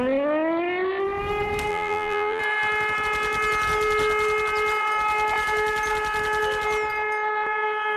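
Air-raid siren winding up, its pitch rising over about a second and a half, then holding one steady tone. A dense crackle of clicks runs over it through the middle.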